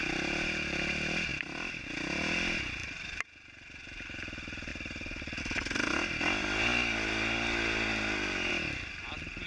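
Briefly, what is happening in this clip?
KTM 450 SX-F single-cylinder four-stroke motocross engine being ridden hard, its pitch climbing and falling with each surge of throttle and gear change.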